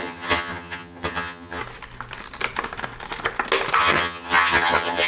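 Clear plastic blister packaging crinkling and clicking as it is handled and worked open, in irregular crackles that get busier over the second half.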